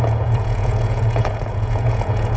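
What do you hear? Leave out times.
Bicycle tyres rolling over a wooden plank boardwalk, picked up through a handlebar-mounted camera: a loud, steady low rumble with quick, irregular clacks as the wheels cross the board joints.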